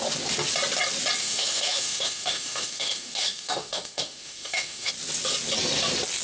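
Sliced onions sizzling in butter in a steel wok, stirred with a metal spatula that scrapes and clicks against the pan again and again.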